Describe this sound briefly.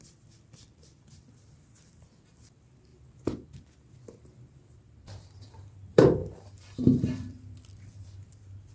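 Balls of dough being handled in a large metal bowl of flour.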